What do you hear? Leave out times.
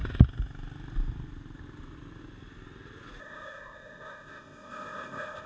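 Dirt-bike engine running and revving on a rough bush trail, with sharp knocks as the bike bumps over the ground.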